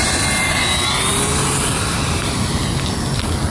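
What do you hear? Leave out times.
Electric RC model warbird (Flightline LA-7) flying past overhead.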